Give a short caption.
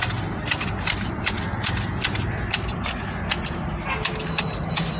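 Hand hedge shears snipping through a creeper hedge.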